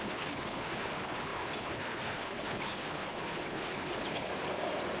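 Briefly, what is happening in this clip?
Steady high-pitched chorus of insects in a grassy bog.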